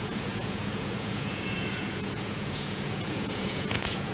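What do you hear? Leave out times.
A steady high-pitched tone over faint room noise.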